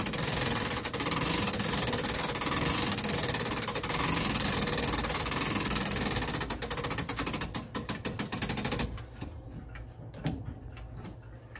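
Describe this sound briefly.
Howard Miller Haverhill triple-chime grandfather clock being wound.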